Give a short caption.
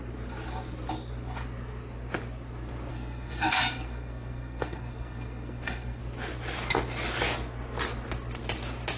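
Chinese cleaver chopping crispy fried pork belly on a bamboo cutting board.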